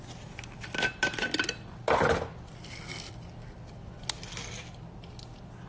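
Handling of a cardboard box and a glass jar of placenta capsules: a run of small clicks and clinks about a second in, a louder rattle just after two seconds, and one sharp click a little past four seconds.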